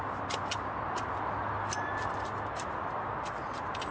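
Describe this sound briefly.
Steel spade digging in garden soil: scattered scrapes and clicks as it cuts and lifts earth.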